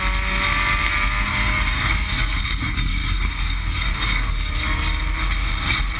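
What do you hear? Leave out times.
Dirt-track race car's engine heard loud from inside the stripped cockpit, running hard. Its pitch climbs.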